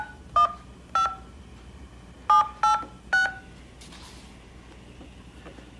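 Smartphone keypad touch-tones (DTMF): six short two-pitch beeps in two groups of three, about half a second apart, as a customer ID number is keyed into an automated phone menu.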